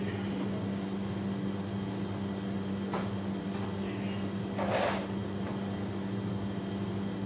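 Steady electrical hum and fan noise from commercial kitchen equipment. There is a sharp click about three seconds in and a brief, louder burst of noise around five seconds in.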